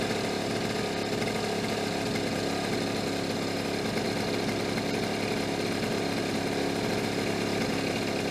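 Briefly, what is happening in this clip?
50cc two-stroke scooter engine running at a steady raised idle while its carburettor's mixture screw is backed out a quarter turn at a time. The mixture is being leaned from rich, with the engine speed held steady, to find the point where the revs drop from too much air.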